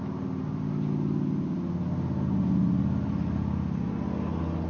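A motor vehicle engine running with a low steady hum, building to its loudest about three seconds in and then easing off, like a vehicle passing.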